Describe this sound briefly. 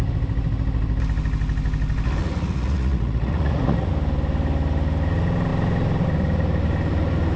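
A vehicle engine running steadily at a near-constant speed, its pitch shifting slightly a few times.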